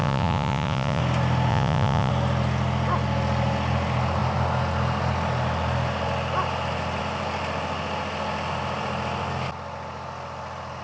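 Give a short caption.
Tractor engine running steadily under load as it pulls a ripper through hard, compacted soil.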